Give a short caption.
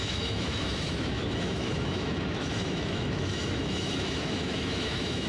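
Amtrak Superliner bilevel passenger cars rolling slowly past on curved track: steady wheel rumble, with thin high wheel squeal coming and going.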